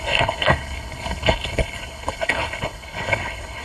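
Handling of packaged baby-product samples and coupons: a few separate sharp clicks and light crinkles, the loudest about two-thirds of a second in.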